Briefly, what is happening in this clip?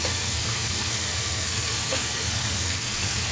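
Beef rib pieces sizzling steadily as they fry in hot oil and spice paste in a stainless steel pot.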